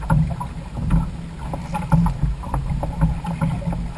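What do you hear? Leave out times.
Water slapping and splashing against the hull of a Hobie Adventure Island sailing kayak under way, over a low rumble, with many irregular short knocks.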